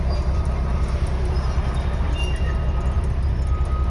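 Steady low rumble of a stopped vehicle's engine idling, heard from inside the cab.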